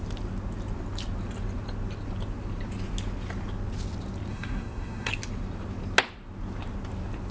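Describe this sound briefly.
Close-up eating sounds of seafood eaten by hand: chewing, with scattered sharp cracks and clicks of crab shell being pulled apart, over a steady low hum.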